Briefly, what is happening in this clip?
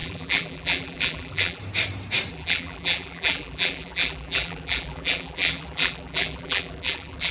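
Breath of fire.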